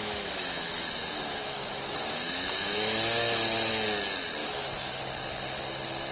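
Boomerang RC trainer's small two-stroke model engine running at low throttle as the plane taxis on grass. Its pitch dips, then rises and falls again in a brief throttle-up about two and a half seconds in, the loudest part.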